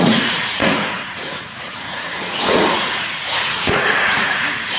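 R/C monster truck running on a concrete floor: its electric motors and tyres swell and fade with the throttle, broken by sharp knocks of the truck hitting the floor and ramps, the loudest a crack about four seconds in.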